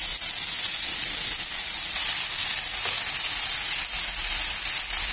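Chopped onion and raw ground beef sizzling in hot pork lard in a pot: a steady frying hiss.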